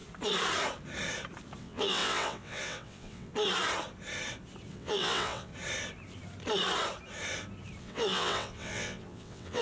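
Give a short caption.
A man's heavy breathing during a set of barbell thrusters.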